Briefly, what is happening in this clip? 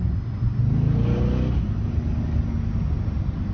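Corvette Stingray's 468 cubic-inch big-block V8 running under way with a steady low drone.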